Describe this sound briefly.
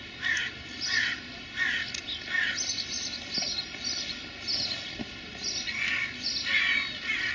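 A crow cawing in series.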